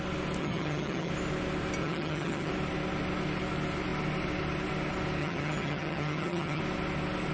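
A steady mechanical hum, a low drone with several steady tones above it, fading up just before and then holding unchanged.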